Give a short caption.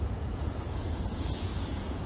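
Jet airliner engines at takeoff power, heard as a steady low rumble, with a faint high whine above it.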